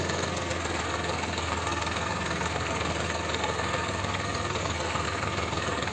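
Sonalika 50 hp 4WD tractor's diesel engine running steadily as the tractor drives slowly, heard close up from the driver's seat, with an even, low hum.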